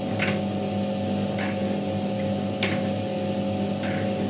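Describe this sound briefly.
Światowit M4 impeller washing machine running a wash: its SED-110-4 capacitor motor hums steadily while the impeller churns water and laundry in the tub.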